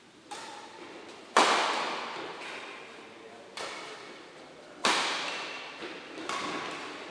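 Badminton rackets striking a shuttlecock in a rally: five sharp hits roughly a second or two apart, the second the loudest, each ringing on in the echo of a large hall.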